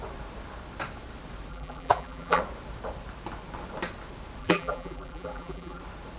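Irregular light clicks and taps from make-up cases and brushes being handled and set down on a table, a dozen or so ticks at uneven intervals, a few of them sharper.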